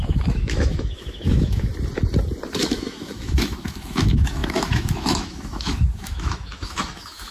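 Footsteps crunching on crushed-stone gravel, an uneven run of steps that grows quieter near the end.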